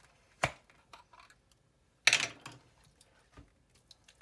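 Cookware being handled: a sharp knock, then a louder clattering knock a little over two seconds in, with scattered light clicks around them.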